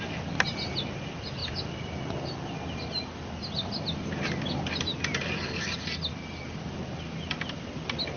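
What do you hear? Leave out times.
Wild birds chirping in short, quick calls again and again over a faint steady low hum, with a few sharp light clicks scattered through.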